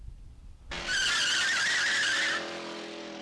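Car tyres screeching, starting abruptly a little over half a second in and lasting about a second and a half, then giving way to a quieter steady pitched tone.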